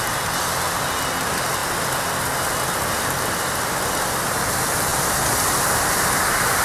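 Steady rushing of wind and falling snow in a spruce forest, growing slightly louder toward the end.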